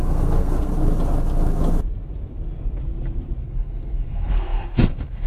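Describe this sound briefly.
Car running on the road with a steady low rumble of engine and road noise, and a few sharp knocks.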